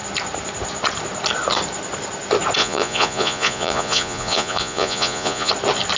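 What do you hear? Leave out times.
Close-miked chewing and mouth sounds of a person eating luchi with mutton curry by hand: soft wet smacks and clicks at an irregular pace.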